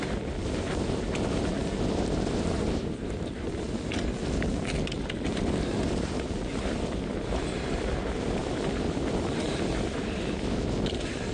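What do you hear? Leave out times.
Strong wind buffeting the camera microphone, a continuous low-pitched noise with no break.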